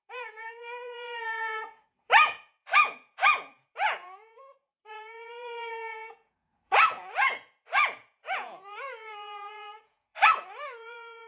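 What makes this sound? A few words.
dog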